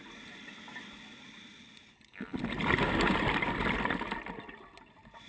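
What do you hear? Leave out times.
Scuba diver's breathing through a regulator, heard underwater.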